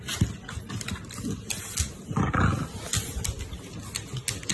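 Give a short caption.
Two miniature bull terriers play-fighting: low growls and grunts with scuffling and sharp knocks.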